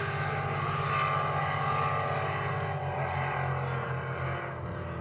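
A racing motorboat's engine running flat out, a loud, steady drone that fades a little in the second half as the boat moves away.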